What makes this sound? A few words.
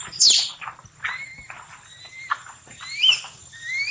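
monkey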